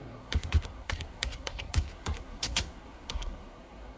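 Computer keyboard typing: about a dozen irregularly spaced keystrokes that start about half a second in and stop shortly before the end.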